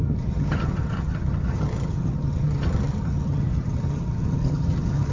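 Lift car climbing the zipwire tower: a steady low rumble with a faint steady hum over it and a few light rattles.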